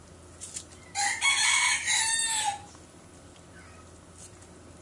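A rooster crowing once, about a second in: a single call about a second and a half long that falls in pitch at the end.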